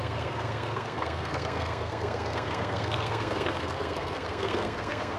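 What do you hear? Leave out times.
Steady rush of fast-moving river water around a wading angler, an even sound with no distinct events.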